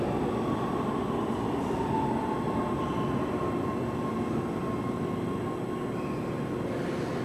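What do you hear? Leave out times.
Breda A650 subway train pulling away down the tunnel.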